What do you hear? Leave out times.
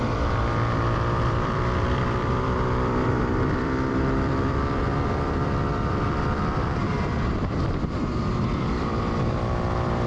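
Honda XR250 Tornado's air-cooled single-cylinder four-stroke engine, heard from a camera on the bike, revving hard and easing off through the gears.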